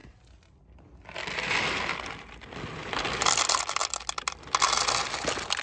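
Dry cat food being poured from a bag into a plastic bowl: the bag rustles and the kibble rattles into the bowl. It starts about one and a half seconds in and gets heavier from about three and a half seconds in.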